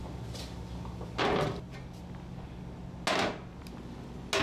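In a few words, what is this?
water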